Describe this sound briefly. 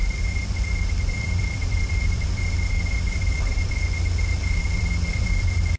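Steady noise from an outdoor nest-cam microphone: a low rumble under a thin, steady high whine.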